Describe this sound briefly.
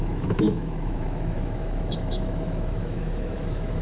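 Road and engine noise inside a moving car's cabin: a steady low rumble.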